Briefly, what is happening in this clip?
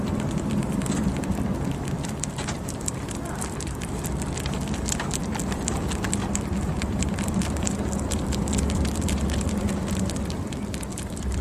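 Baby rabbits chewing a peeled banana close to the microphone: a dense, steady crackle of small clicks.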